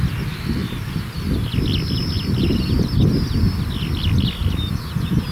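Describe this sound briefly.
Gusty wind rumbling on the microphone.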